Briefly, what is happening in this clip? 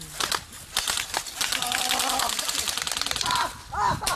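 Airsoft rifles firing: a few single shots.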